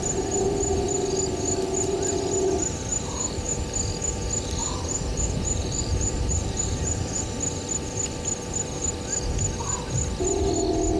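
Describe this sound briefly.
Night insects, crickets, trilling steadily in a fast even pulse.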